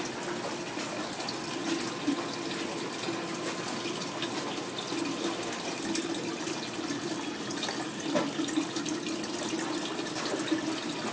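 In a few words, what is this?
garden fountain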